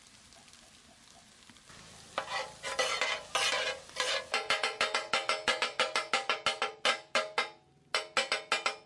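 Two flat metal spatulas chopping and scraping a scrambled egg fry in a large metal pan, making a quick run of sharp metal clacks several times a second. The clacks start about two seconds in and pause briefly near the end before going on.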